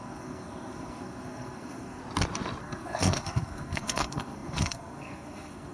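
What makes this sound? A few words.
handling noise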